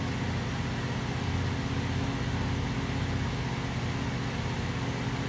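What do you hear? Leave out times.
Steady low mechanical hum with several held tones, like a running fan or motor, unchanging in level.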